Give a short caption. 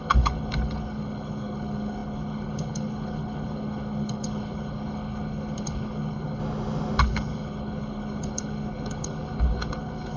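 Scattered clicks of a computer keyboard and mouse, with a few louder taps among them, over a steady low hum.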